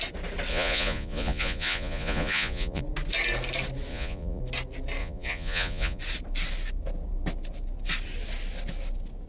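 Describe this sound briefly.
Rabbits rustling and scratching in dry straw bedding as a doe makes her nest before kindling: scattered scratchy clicks and scrapes.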